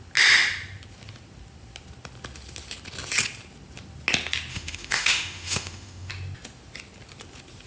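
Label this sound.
plastic mold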